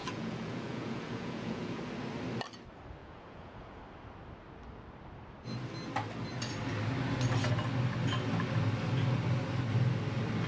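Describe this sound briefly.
Restaurant kitchen noise: the steady roar of a gas wok burner and extractor hood, with scattered clinks of metal utensils and dishes.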